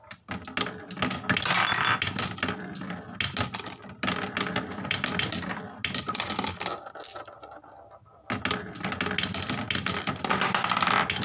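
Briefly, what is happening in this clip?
Marbles rolling and clattering down wooden marble-run tracks: a dense rattle of clicks and knocks.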